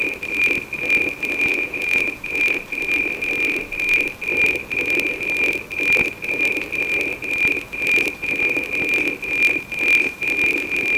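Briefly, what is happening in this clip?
NOAA-18 weather satellite APT downlink as received by the Icom IC-9100 radio: a steady high whine with a regular ticking from the image sync pulses, over a band of radio noise.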